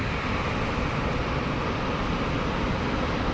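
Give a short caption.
Fire engine running steadily.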